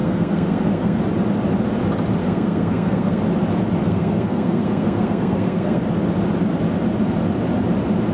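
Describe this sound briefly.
Steady hum of a standing NJ Transit multilevel commuter train's onboard equipment running, unchanging throughout.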